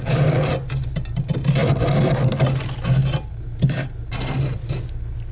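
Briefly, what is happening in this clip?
A metal utensil scraping and chipping built-up frost off a freezer's wall.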